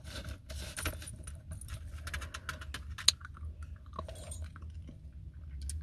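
Steady low rumble inside a car cabin, with scattered soft rustles and clicks and one sharp click a little past halfway.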